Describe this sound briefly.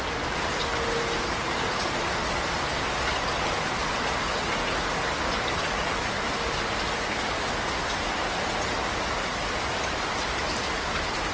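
Steady rainfall, a dense even hiss with scattered individual drops heard as small ticks.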